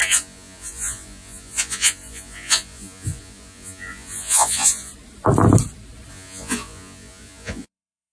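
Small metallic clicks and rattles of brass .38 Super cartridges being handled at the swung-out cylinder of a Smith & Wesson .357 Magnum revolver, with a louder, duller knock a little past halfway. The sound cuts off abruptly near the end.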